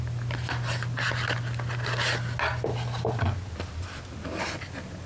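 Rigid cardboard gift box being opened and handled: a run of sharp taps and knocks over the first three seconds or so as the lid, inner box and outer box are moved and set down on a marble counter, then soft rustling.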